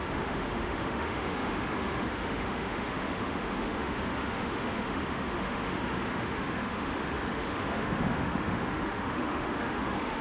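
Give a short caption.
Buses running and pulling through a bus station forecourt, with a steady background of engine and traffic noise.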